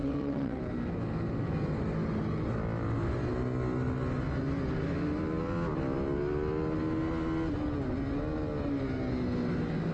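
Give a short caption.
Bucci BR12 GP minibike's engine heard onboard under race throttle.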